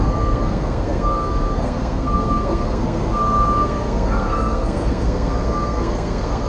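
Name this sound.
reversing alarm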